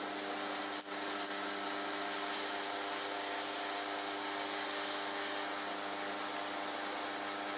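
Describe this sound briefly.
Lavazza Hybrid commercial espresso machine's pump humming steadily as it pushes water through a coffee capsule to brew two espresso shots.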